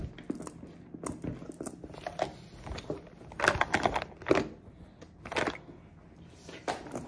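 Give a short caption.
Close-up rustling and crinkling of a fabric dust bag and a canvas tote bag being handled and set down beside the phone, with scattered light knocks.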